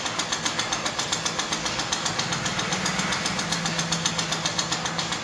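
A running machine in the background making a rapid, even knocking beat, with a faint low hum midway.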